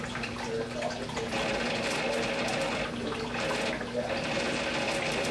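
Water running and trickling in the water half of a vivarium, a steady hiss with a faint low hum under it.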